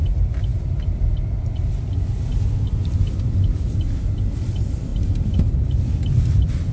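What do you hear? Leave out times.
Steady low rumble of a car driving, heard from inside the cabin.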